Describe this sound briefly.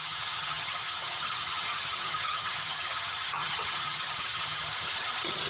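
Sliced onions, garlic and bird's-eye chillies sizzling in hot oil in an aluminium wok, with a metal spatula scraping and clicking against the pan as they are stirred.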